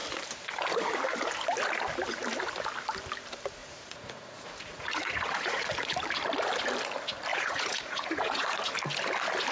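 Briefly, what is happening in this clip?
Kayak paddle strokes.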